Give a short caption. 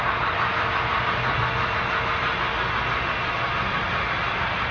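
Model trains rolling along the layout's track: a steady whir of small wheels and motors.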